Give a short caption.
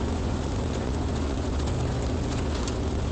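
Land Rover engine running loud in the cab while driving over a rutted off-road track, its pitch rising and falling as the throttle changes. There are a few sharp knocks along the way.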